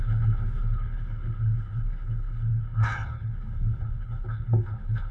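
Service rig's engine running with a steady low drone, with a brief hiss about two and a half seconds in and a few light knocks near the end.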